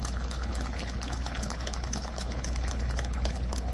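Spectators clapping in scattered, irregular claps, several a second, over a steady low rumble of wind on the microphone.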